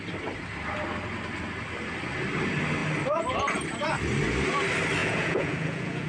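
A vehicle engine running, growing louder from about halfway through and easing near the end, with brief shouts of men's voices and one sharp knock near the end.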